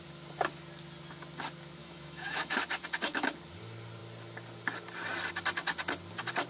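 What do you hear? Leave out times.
Handling noises of a red sheet-metal cover being fitted onto a plywood box: scattered clicks, taps and light scrapes of metal against wood, coming in short clusters, over a faint low steady hum.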